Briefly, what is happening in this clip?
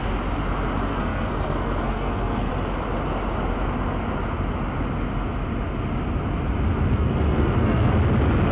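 Automatic car wash heard from inside the car: a loud, steady rush of water spray and washing machinery on the body and windshield.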